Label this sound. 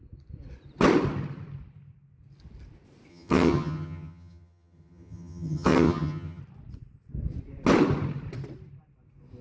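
gunshot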